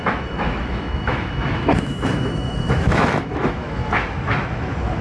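R32 subway train running express through a station, its wheels clacking over the rail joints: a run of sharp clacks, roughly two a second and unevenly spaced, over a steady rumble. A thin high whine stops about three seconds in.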